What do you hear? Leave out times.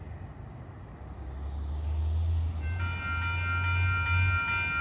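Approaching diesel locomotive.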